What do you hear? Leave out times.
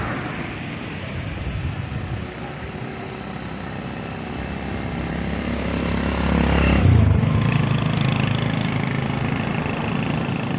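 Motor vehicles passing by.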